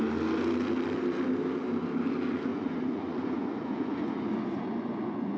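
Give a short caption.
A field of modified stock race cars running laps on an oval track, their engines making a continuous loud drone that swells several times as cars pass.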